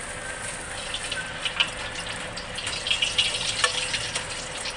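Meatballs and sausages deep-frying in a pot of oil over a gas burner: a steady sizzling hiss, with scattered light clicks.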